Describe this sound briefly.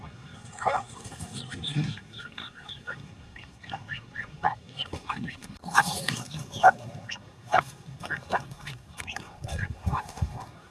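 Grey francolins giving faint, scattered soft clucks and short chirps while dust-bathing, with soft scratching and rustling of dry soil underneath.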